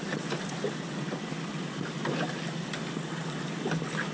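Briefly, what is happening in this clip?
Sea water lapping and splashing against the side of a small fishing boat, with scattered light clicks and knocks.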